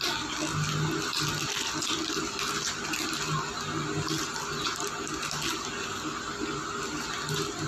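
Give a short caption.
Close-up chewing and wet mouth smacks from eating a burger, with many small clicks.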